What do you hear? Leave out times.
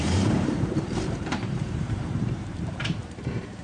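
Off-road Jeep engine working under load as the vehicle crawls up a steep rocky slope.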